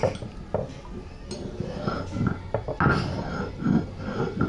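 Stone pestle (batta) knocking and scraping on a flat stone grinding slab (sil) as green chilli and garlic are crushed: irregular knocks, the loudest about two and a half seconds in.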